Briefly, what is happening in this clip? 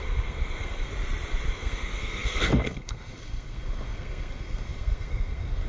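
Shallow surf washing and splashing around an action camera held at the waterline, over a constant low rumble of water buffeting the housing.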